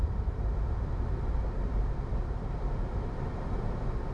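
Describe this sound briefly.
A car driving, heard as a steady low rumble of engine and road noise with no distinct events.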